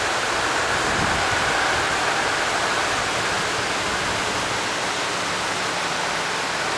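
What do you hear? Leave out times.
Mountain river rushing over rocks: a steady hiss of running water.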